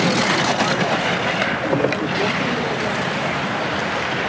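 Giant slalom skis carving through the turns on hard-packed course snow, a steady rushing scrape, with faint voices from spectators along the course.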